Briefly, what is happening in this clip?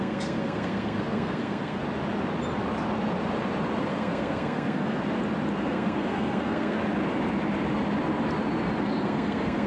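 Boeing 747-8's four GEnx turbofan engines at takeoff thrust: a loud, steady rush of jet noise with a low, steady hum underneath.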